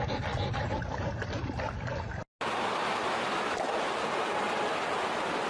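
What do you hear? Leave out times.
A dog lapping and splashing water from a metal bowl. After a brief gap comes a steady rushing noise.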